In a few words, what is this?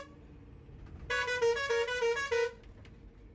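vehicle horn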